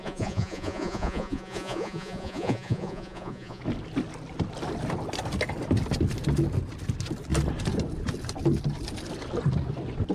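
Irregular knocks and thumps on the aluminum hull and floor of a small fishing boat as a freshly landed walleye is handled and dropped onto the floor, with water and wind noise on the microphone.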